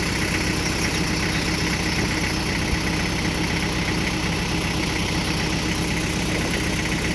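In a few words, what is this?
motor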